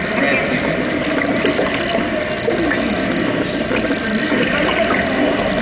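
Kayak paddle strokes dipping and splashing, with water washing steadily against the hull and small splashes scattered through.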